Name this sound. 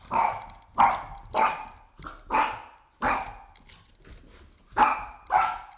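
dog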